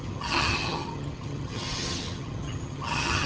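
An elderly man breathing hard with the effort of push-ups: three loud breaths, one about every second and a half, in time with the repetitions.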